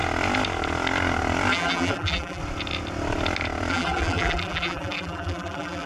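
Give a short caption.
Honda TRX400EX quad's single-cylinder four-stroke engine running under throttle while riding, its pitch rising and falling with the throttle, with frequent sharp clicks and rattles over the ruts.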